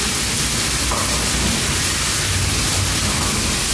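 Steady sizzling hiss of food frying on the stove, with a light knock about a second in.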